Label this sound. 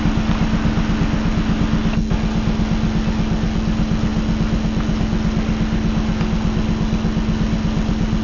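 tape hum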